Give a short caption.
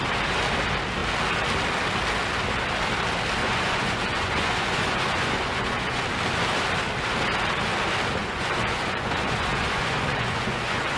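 Heavy rainstorm: a downpour falling on a moving car and the water-covered road, a loud, even, unbroken rush with a low rumble underneath.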